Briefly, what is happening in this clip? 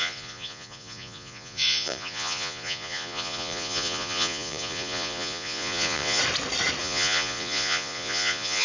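Slotted steel spoon stirring and scraping a bubbling, sizzling sweet mixture in a steel pan, with metal clinks against the pan's sides.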